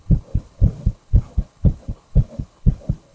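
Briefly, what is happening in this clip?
A man's heartbeat, recorded close up: low, dull thumps repeating at a steady, even pace.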